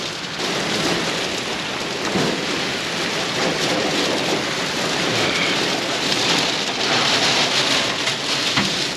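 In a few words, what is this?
rain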